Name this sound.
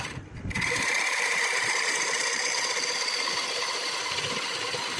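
wood lathe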